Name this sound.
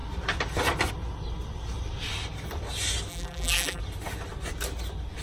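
paper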